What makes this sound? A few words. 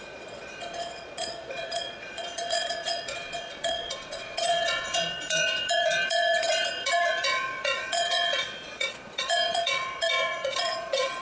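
cowbell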